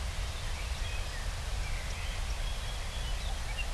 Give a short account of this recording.
20:00 Berlin, Buch, Mittelbruch / Torfstich 1